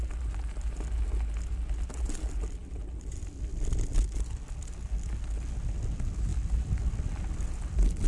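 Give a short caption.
Hardtail mountain bike riding over gravel singletrack: tyres crunching on loose grit and stones, the bike rattling with many small clicks, under a steady low rumble of wind on the camera's microphone.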